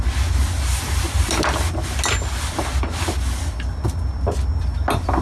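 A rag rubbing and a few sharp knocks, the loudest about a second in and again near the end, as a brake caliper wrapped in cloth is wiped and handled on a wooden workbench. A steady low hum runs underneath.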